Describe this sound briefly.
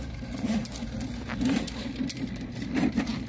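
Electric drum drain snake running, its spinning cable churning and clicking as it is fed down a sewer clean-out to clear a backed-up line.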